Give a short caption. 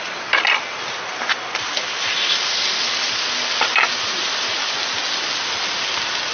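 Pork belly strips sizzling on a hot grill pan.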